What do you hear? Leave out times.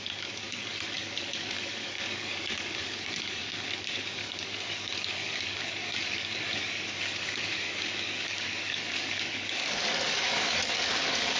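Model railway train running on the track, its wheels clicking over the rail joints.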